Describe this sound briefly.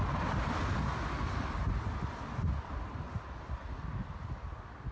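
Road traffic passing on a street.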